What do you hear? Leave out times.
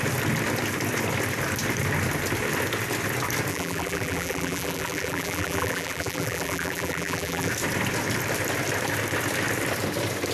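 Steady rain falling, with many small drop hits crackling through a constant hiss.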